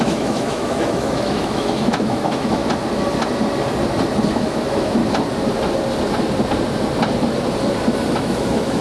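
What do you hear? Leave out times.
Interior of a former Tokyo Marunouchi Line subway car running on Buenos Aires Line B: a steady rumble of wheels on rail with faint rail-joint clicks and a whining tone that drifts slightly in pitch.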